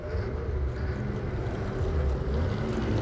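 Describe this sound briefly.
Snowmobile engines running as several sleds ride past at low speed.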